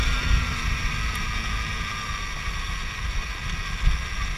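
Alta Redshift MXR electric dirt bike under way on a dirt trail: a high electric-motor and drivetrain whine that drops slightly in pitch over the first couple of seconds, over low wind buffeting on the microphone.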